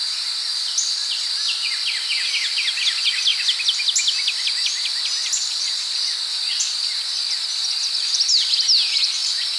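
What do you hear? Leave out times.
Outdoor ambience of birds chirping in quick falling notes, over a steady high-pitched drone.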